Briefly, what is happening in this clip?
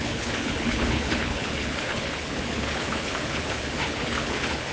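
Heavy monsoon rain falling steadily on roofs and paving, a continuous hiss with scattered sharp drop taps.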